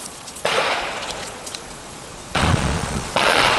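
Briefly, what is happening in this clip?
.22 LR rifle shots at paintball targets: a string of sharp cracks, each trailing off.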